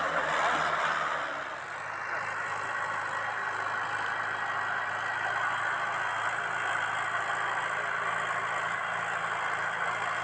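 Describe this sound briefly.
Mahindra Arjun 555 tractor's four-cylinder diesel engine running steadily as it hauls a trolley loaded with sugarcane.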